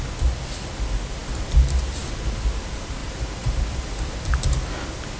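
A few faint clicks of a computer keyboard and mouse during copying and pasting of code, over faint low dull bumps.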